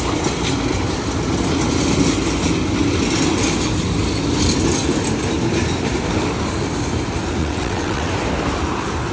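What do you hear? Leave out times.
A tram running on its rails, a steady rumbling rail noise with some wheel clatter.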